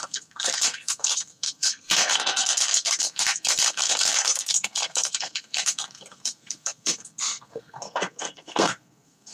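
Small parts and their packaging being handled on a workbench: irregular crinkling, rustling and light clicks, with a sharp tap about two seconds in and the busiest crinkling just after it.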